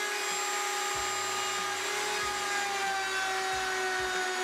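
Table-mounted router running with a steady high whine while a dovetail bit cuts a groove across a plywood jig; the pitch drops slightly about halfway through.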